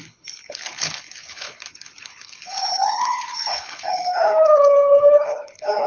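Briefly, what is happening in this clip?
Dog whining in long, high, drawn-out cries.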